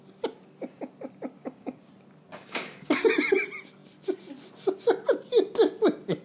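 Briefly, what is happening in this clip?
A person laughing in repeated short bursts.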